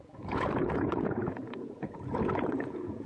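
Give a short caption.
Diver breathing underwater through a hookah-system regulator.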